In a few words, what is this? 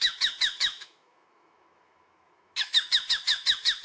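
parrot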